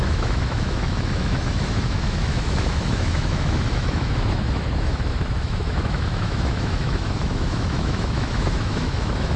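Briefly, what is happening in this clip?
Steady wind and road noise of a car being driven, the wind buffeting the microphone.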